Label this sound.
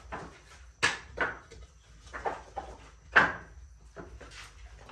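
handling noise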